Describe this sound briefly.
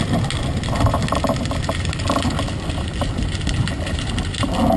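Underwater ambience: a faint, steady crackle of countless tiny clicks.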